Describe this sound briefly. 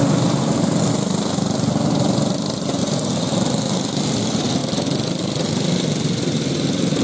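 Several 5 hp Briggs & Stratton single-cylinder go-kart engines running together as the karts lap the dirt oval, a steady drone that swells a little as the pack comes round.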